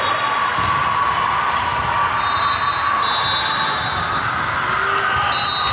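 Indoor volleyball match: a ball striking and bouncing on a hard court, a few short high shoe squeaks, and faint background chatter from players and spectators.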